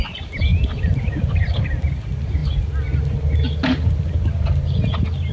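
Birds chirping and singing over a steady low wind rumble on the microphone, with one sharp knock about three and a half seconds in.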